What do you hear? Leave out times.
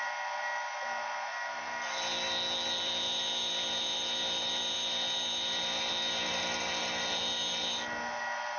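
1941 Bridgeport J-head milling machine running with an end mill side-milling a square bar.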